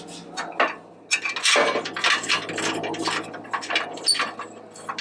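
Light metal clinks, taps and scrapes of bolts being threaded by hand into a truck's steel cross member, irregular, with a busier rattling stretch a little under two seconds in.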